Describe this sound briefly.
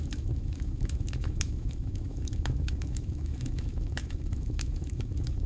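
Wooden spoon stirring and scraping dry maize flour being toasted in an aluminium pan, with scattered crackles and clicks over a steady low rumble.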